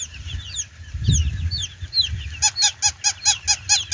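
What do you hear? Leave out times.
Many young chicks peeping, each peep short and sliding downward.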